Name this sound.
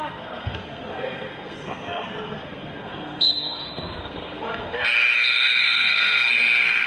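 buzzer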